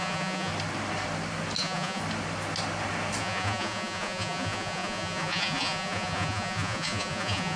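Plastic LEGO bricks clicking as they are handled, pressed together and set down on a table. There are single sharp clicks about one and a half and two and a half seconds in, a quick run of three around six seconds, and one more a second later, over a steady background hiss.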